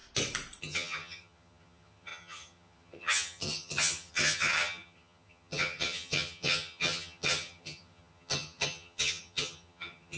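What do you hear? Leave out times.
Knife and fork clinking and scraping on a dinner plate while cutting and eating, in bursts of quick sharp clinks with short pauses between them.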